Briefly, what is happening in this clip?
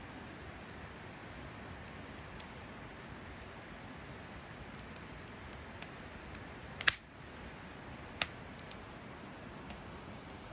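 Campfire of split firewood crackling with a few sharp pops.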